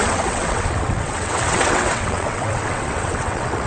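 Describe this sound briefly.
Small waves breaking and washing up a beach.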